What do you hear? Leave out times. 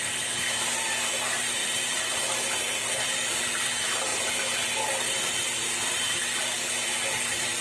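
Electric hand mixer running steadily, its beaters whirring through a thin custard mixture of eggs and milk in a stainless steel pot.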